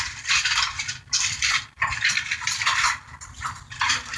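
Aluminium foil crinkling in short, irregular bursts as it is pressed and tucked down as a drop lid over a simmering pan, with a low steady hum underneath.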